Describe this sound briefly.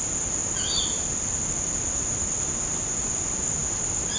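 A steady high-pitched whine runs throughout.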